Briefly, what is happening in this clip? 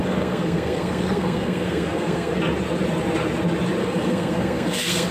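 A commercial gas stove burner runs with a steady rumbling roar under a pan of curry.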